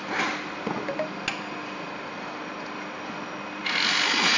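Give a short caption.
Screwdriver turning the screws that hold the blade of a manual wire stripping machine, a blade change.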